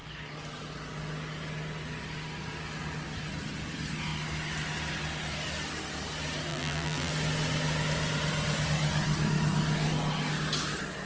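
A motor vehicle's engine humming steadily as it drives past on the road, growing louder up to about nine seconds in and then fading away.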